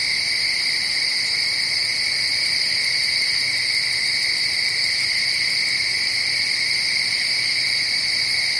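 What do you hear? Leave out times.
Steady chorus of insects, a constant high-pitched hum that holds unbroken with no beat or change.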